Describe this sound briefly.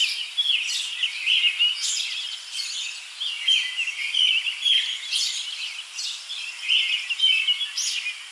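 Small birds chirping and twittering.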